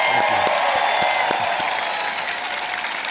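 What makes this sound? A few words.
crowd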